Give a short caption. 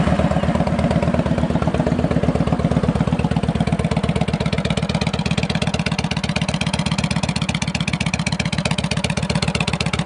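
A 2009 Kawasaki Vulcan 1700 Classic LT's fuel-injected, liquid-cooled 1700 cc V-twin idles steadily through aftermarket exhaust pipes.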